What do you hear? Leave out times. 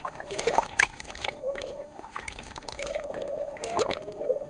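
Water rushing and bubbling around a submerged GoPro as the water skier is towed through the lake.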